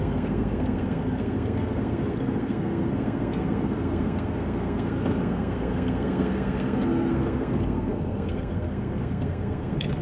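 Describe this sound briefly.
Steady engine and tyre rumble of a moving car, heard from inside the cabin.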